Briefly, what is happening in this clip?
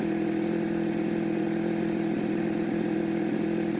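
Snowmobile engine idling steadily.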